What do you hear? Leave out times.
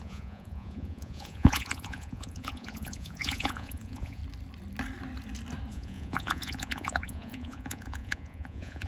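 Live fish (climbing perch and snakehead) splashing and flapping in a plastic bucket of water, in irregular bursts.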